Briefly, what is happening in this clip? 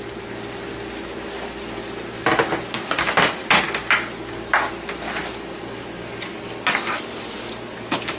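Shrimp sizzling in a frying pan of peppers and curry sauce while a spatula stirs them, knocking and scraping against the pan.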